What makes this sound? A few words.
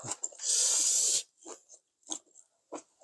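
slurping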